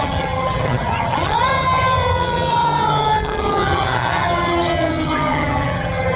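A fire truck siren sounding. It winds up sharply in pitch about a second in, then slowly falls away, over a steady low rumble.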